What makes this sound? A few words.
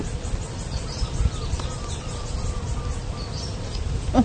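ambience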